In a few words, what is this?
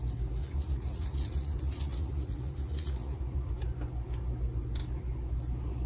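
chayote rubbing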